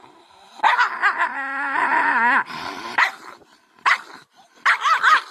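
A dog growling and barking at its own reflection in a mirror: one long, wavering snarl, then a few short barks and growls near the end.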